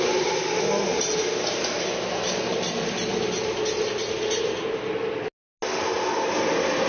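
Lionel model trains running on the layout: a steady hum with scattered sharp clicks. The sound cuts out briefly about five and a half seconds in.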